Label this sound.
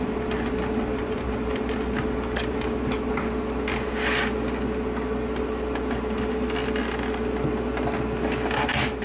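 plastic clips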